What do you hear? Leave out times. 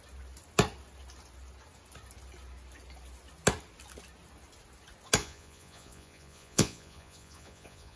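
Felling axe chopping and splitting firewood rounds on a chopping block.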